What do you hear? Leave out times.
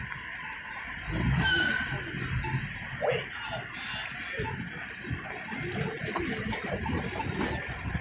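City street noise with road traffic and faint distant voices, mixed with the handling and footstep noise of someone walking while holding the phone.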